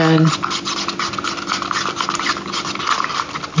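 A wooden stir stick scraping and tapping around a paper cup as acrylic paint is mixed, with quick, irregular small scrapes.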